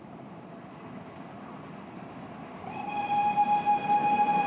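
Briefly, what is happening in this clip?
Steam locomotive working uphill with a passenger train, its exhaust beats growing louder as it nears.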